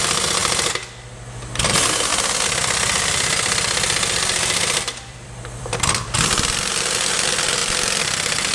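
Pneumatic impact wrench hammering on a truck wheel's lug nuts in long runs of three to four seconds. It breaks off about a second in, and again for about a second near the middle, with a couple of short blips of the trigger.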